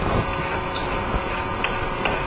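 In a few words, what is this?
electric motor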